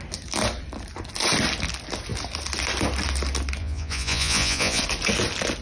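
A taped parcel's wrapping crinkling and tearing as it is handled and cut open with a small knife, in irregular rasps, the loudest about a half and one and a half seconds in.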